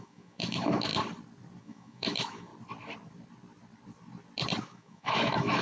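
A computer mouse clicking a few times at irregular intervals, with a couple of brief rustling noises in between.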